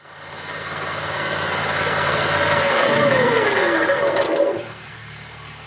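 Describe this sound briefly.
Small key-start petrol engine running, fading in.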